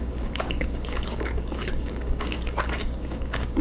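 People chewing sushi rolls with their mouths closed: quiet, irregular small clicks and smacks of chewing.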